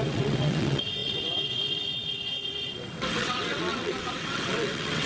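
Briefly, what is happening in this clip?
Street noise in heavy rain over a flooded road.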